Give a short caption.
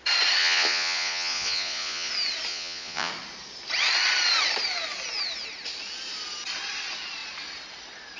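Portable dowel drilling machine running in several short bursts as it bores dowel holes in a board, its pitch swinging up and down as the bits spin up, cut and slow.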